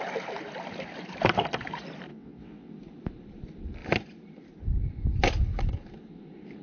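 Shallow water sloshing and splashing around a spearfisher wading out of the water with his float. About two seconds in it cuts to quieter outdoor background with a few sharp knocks and a brief low rumble.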